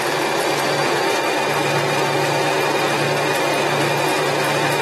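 W6 N 1800 mechanical sewing machine running steadily, stitching a decorative stretch-stitch pattern with its motor humming.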